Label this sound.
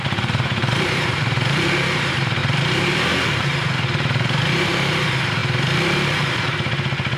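motorcycle engine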